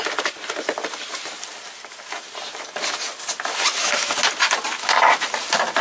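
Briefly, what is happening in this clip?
A Laser sail's stiff Dacron cloth rustling and crinkling as it is lifted, folded and smoothed by hand, in three longer bursts with quieter handling between.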